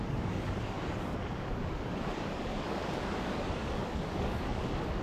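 Ocean swell surging and washing over a rock ledge as a steady rush of surf, with wind buffeting the microphone.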